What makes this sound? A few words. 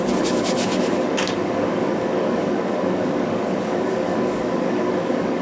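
pastel pencil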